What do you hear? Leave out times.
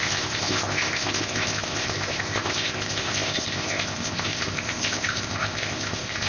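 Whole tilapia frying in hot oil in an aluminium wok: steady sizzling with many small crackling pops.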